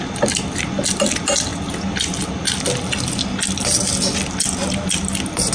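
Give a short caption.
Spaghetti stir-frying in a wok, turned with a wooden spatula and chopsticks. A steady patter of small crackles and squishy stirring runs over a low hum.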